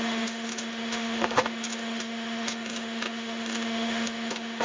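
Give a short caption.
Metal parts of a hand-assembled hydraulic motor base clinking and tapping as they are fitted together, over a steady hum.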